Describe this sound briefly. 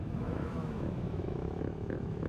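Several motorcycle engines running together in a close group, revving up and down in pitch.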